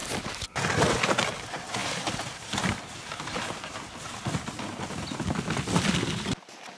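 Footsteps crunching in snow, an uneven run of crunches that stops suddenly near the end.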